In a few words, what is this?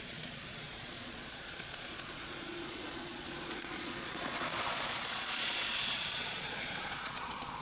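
model train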